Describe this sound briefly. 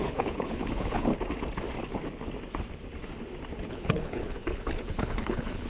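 Ride noise from an electric mountain bike on a rough, rocky trail: tyres rolling and the bike clattering over stones, with a steady run of small knocks and rattles.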